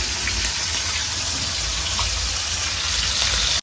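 Pieces of pork frying in hot oil in a frying pan, a steady sizzle with fine crackling. It breaks off for an instant near the end, then comes back with sharper spitting pops.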